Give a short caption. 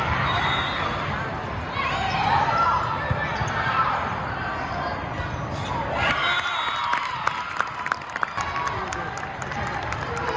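Indoor volleyball play in a large hall.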